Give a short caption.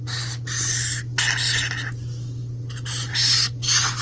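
Sharpie King Size permanent marker drawing on paper.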